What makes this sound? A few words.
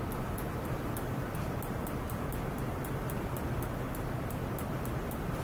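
ticking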